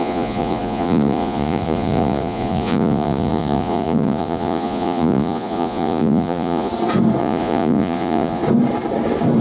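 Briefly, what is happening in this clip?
Southern Railway S15 class 4-6-0 steam locomotive No. 847 starting a train: steam hissing from the open cylinder drain cocks.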